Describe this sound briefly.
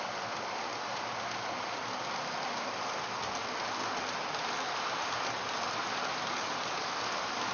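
Model trains running along the layout's track, heard close.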